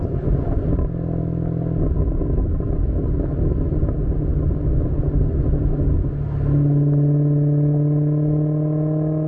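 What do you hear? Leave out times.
Maserati GranCabrio S's 4.7-litre Ferrari-derived V8 exhaust on the move.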